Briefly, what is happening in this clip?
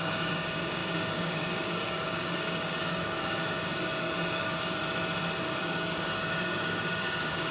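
Crankshaft grinding machine running with its grinding wheel spinning: a steady machine whine of several tones over a hiss, while the wheel is dressed with a diamond on the tailstock fed by hand.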